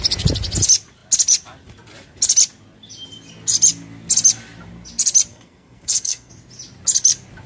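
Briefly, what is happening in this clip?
Sogon (sogok ontong) sunbird calling.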